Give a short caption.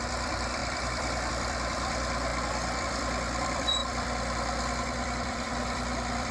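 Vintage crawler bulldozer's engine running steadily under load as its blade pushes soil.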